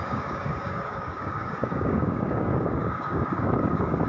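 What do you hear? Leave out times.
A road vehicle driving at a steady pace.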